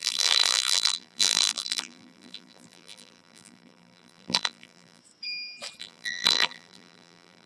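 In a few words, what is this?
crinkling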